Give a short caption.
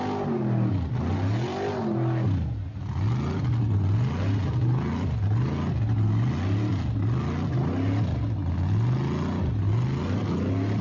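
Mud truck's engine revving hard in repeated surges.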